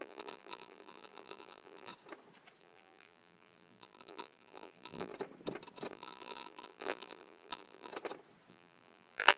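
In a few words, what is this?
file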